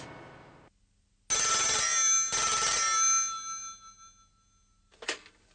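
Telephone bell ringing: one ring of about one and a half seconds in two quick bursts, its metallic tones dying away over the next second or so. A single short click follows near the end.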